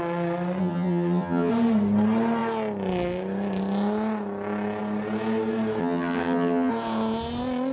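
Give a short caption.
Nissan 350Z's V6 held at high revs as the car spins donuts.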